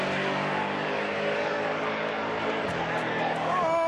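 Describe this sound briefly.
Car engines revving hard and dropping back, the pitch sweeping down each time the throttle is let off, several times.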